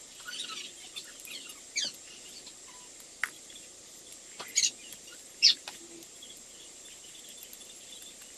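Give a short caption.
Scattered sharp clicks and clacks of LEGO Technic plastic parts being pulled apart and set down, over a faint steady hiss.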